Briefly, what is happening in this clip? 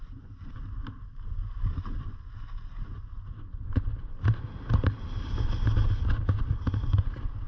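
Skis scraping and hissing over chopped-up snow during a downhill run, with a low rumble of wind buffeting the camera microphone and many sharp knocks scattered throughout.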